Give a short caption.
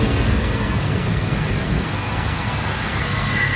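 Steady road traffic noise: the low, even rumble of passing vehicles on a busy street.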